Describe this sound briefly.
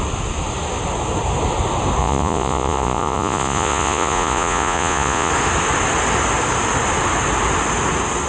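Water pouring over a weir and falling onto rocks: a steady rushing, with wind buffeting the microphone.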